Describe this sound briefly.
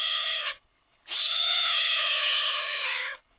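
Domestic cat meowing again and again.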